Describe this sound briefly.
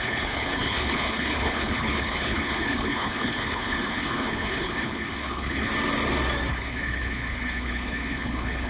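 Diesel engine of a road-rail excavator running steadily as it travels along the railway track, with a low rumble under it.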